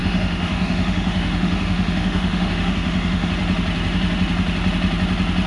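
Jawa 42 Bobber's single-cylinder engine idling steadily.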